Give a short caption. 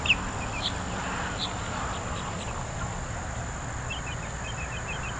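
Wetland ambience with scattered short bird chirps and calls over a low steady rumble, and a thin, steady high-pitched whine.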